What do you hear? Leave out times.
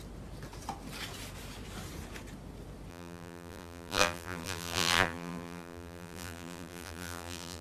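Small scissors snipping through paper in short cuts, with paper scraps rustling as they are handled and shuffled.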